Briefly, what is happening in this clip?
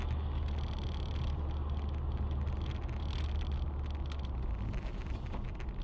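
Engine and road noise of a moving car, picked up by a dashboard camera inside the cabin.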